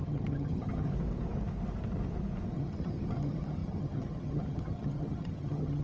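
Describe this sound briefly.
Running noise of a 583-series sleeper train heard from inside, from a lower berth over the motor car's bogie: a steady low rumble of wheels and bogie on the rails.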